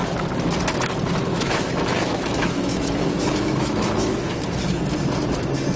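A 4x4's engine drones steadily while the vehicle bumps along a rough, muddy dirt road, heard from inside the cabin. Frequent knocks and rattles come from the body and suspension over the ruts.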